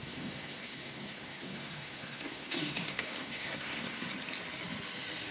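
Kitchen faucet running into a stainless steel sink, the water draining freely down the open drain: a flow test of newly installed drain pipes. A patch of splashing about two and a half seconds in, and the water grows a little louder near the end.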